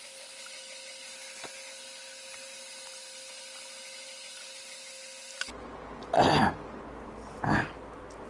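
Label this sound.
cough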